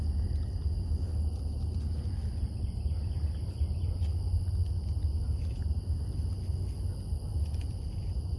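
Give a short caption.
Steady outdoor insect chorus, trilling at a few constant high pitches, over a low steady rumble.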